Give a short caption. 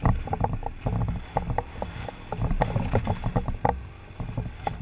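BMW adventure motorcycle's engine running at low speed on a rough gravel road, with frequent irregular knocks and rattles as the bike and camera mount jolt over rocks.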